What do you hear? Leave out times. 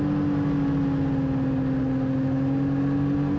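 Snowmobile engine running steadily at cruising speed.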